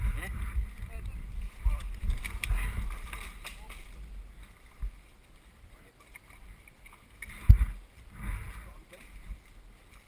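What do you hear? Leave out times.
Men's voices calling out at a distance, over uneven low rumbling on the microphone.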